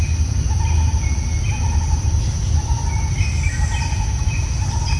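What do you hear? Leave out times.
Forest ambience of calling birds.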